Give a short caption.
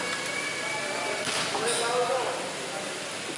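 Spectators' voices chattering and calling out at a basketball game, with a few sharp knocks.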